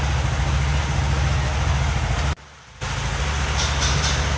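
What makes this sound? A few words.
hum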